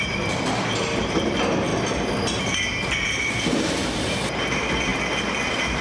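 Glass bottles clinking and rattling against one another as they move along a bottling-line conveyor, with steady machine noise underneath.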